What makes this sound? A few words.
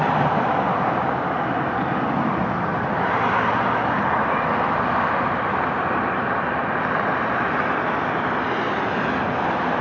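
ambient noise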